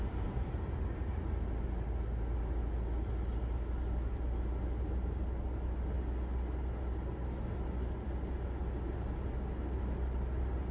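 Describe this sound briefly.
Steady road and tyre noise from a car cruising at highway speed, heard inside the cabin.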